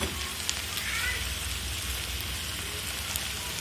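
Two eggs frying in hot oil in a steel pot, a steady gentle sizzle with scattered small pops.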